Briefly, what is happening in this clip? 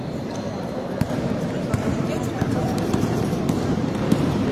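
Basketball game in an echoing sports hall: the ball bouncing on the court under players and spectators calling and shouting.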